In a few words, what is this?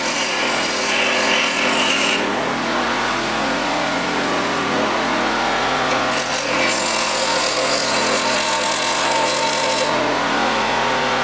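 bench grinder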